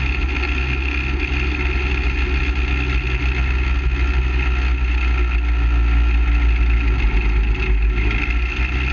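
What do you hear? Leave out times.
Half-scale dirt late model racing kart's engine running steadily around a dirt oval, heard from a camera on the car's roof with heavy low rumble.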